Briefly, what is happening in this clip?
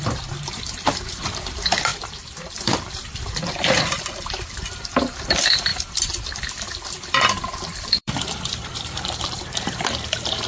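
Water scooped from an earthenware jar and poured and splashed in a plastic basin as dishes are washed by hand.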